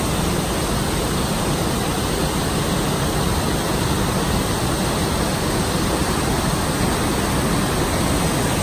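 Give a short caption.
Cummins Falls, a waterfall on the Blackburn Fork, pouring over its rock ledge, heard close up from the lip as a loud, steady rush of water.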